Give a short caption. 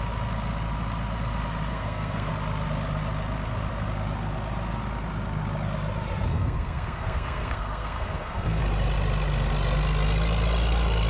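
John Deere 7710 tractor's six-cylinder diesel engine running steadily as it pulls a trailed field sprayer, with a higher whine over the low engine note.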